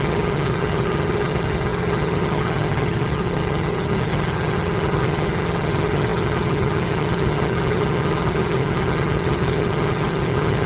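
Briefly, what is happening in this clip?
Log splitter's small gas engine running at a steady speed.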